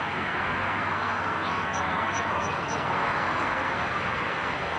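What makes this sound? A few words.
traffic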